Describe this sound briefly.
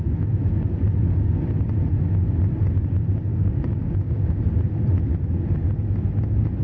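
Airbus A320 cabin noise on approach: a steady deep rumble of engines and airflow, with a faint steady whine that drifts slightly lower in pitch.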